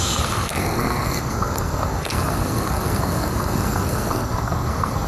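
Woodland ambience in light wind: a steady low rumble of wind, faint ticks repeating about three times a second, and two sharp clicks, about a half and two seconds in.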